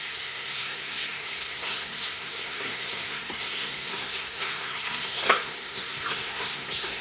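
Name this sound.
faucet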